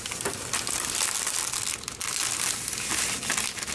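Plastic food pouch crinkling as it is squeezed and shaken, tipping dry handvo mix (a lentil and rice batter mix) into a bowl of liquid; a dense run of quick, irregular crackles.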